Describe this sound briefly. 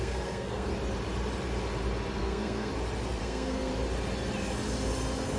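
Kobelco crawler excavator's diesel engine running steadily as the machine works, loading sand into a dump truck.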